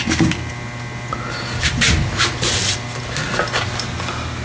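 A few faint taps and rustles from a stiff paper template being handled and pressed against a carved wooden half hull, with a brief scrape about two and a half seconds in.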